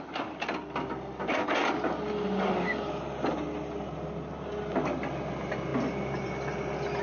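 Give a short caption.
Tata Hitachi EX200LC hydraulic excavator running steadily while digging loose soil with its bucket, the diesel engine and hydraulics under load.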